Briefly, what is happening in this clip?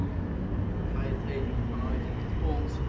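Night street ambience under an overpass: a steady low rumble of city traffic.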